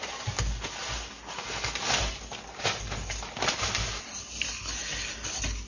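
Plastic bag of brown sugar rustling and crinkling as the sugar is poured and shaken out into a stainless steel mixing bowl, with soft irregular pattering and a few brief sharper taps.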